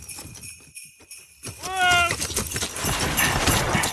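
Sleigh bells jingling throughout, with a single deep Santa-style "ho!" about two seconds in. A rushing noise swells up under the bells in the last second or so.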